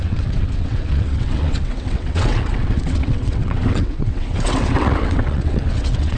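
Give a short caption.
Mountain bike riding down a dirt singletrack: wind buffets the on-bike camera's microphone in a steady low rumble, with tyres rolling on dirt.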